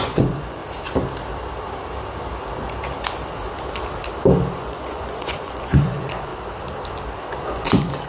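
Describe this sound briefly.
Intermittent clicks, taps and knocks of scissors and paper being handled on a tabletop.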